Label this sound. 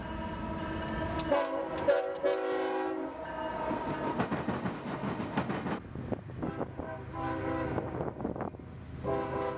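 train horn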